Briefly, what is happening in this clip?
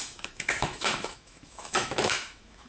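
Tarot cards being shuffled and laid out on a table: two bursts of rapid papery flicks and rustles.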